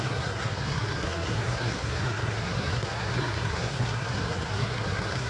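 Steady low hum with an even hiss over it, without a break: the background noise of a large hall.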